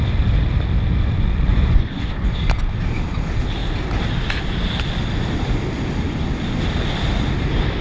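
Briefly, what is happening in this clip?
A car driving along a gravel dirt road.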